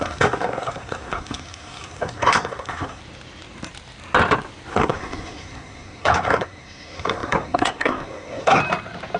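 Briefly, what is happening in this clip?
Metal cookware being handled on an aluminium camp table: a frying pan, plates and the camp stove set down and moved, giving about nine separate sharp clanks and knocks.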